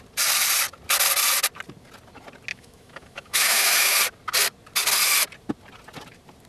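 Handheld electric screwdriver driving screws into a 3D-printed PLA plastic body, running in five short bursts of about half a second to a second each, with pauses between.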